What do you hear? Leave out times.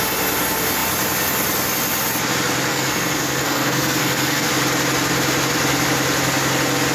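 Band sawmill running and ripping a squared teak block, a steady loud rasp of the blade through the wood over a machine hum.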